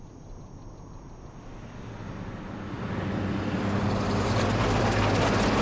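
Engine of an old bus running with a low steady hum, growing steadily louder as it draws near, with rattling over the last couple of seconds.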